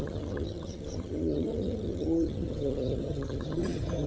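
Doves cooing in low, bending calls, with a low rumble coming in about halfway through.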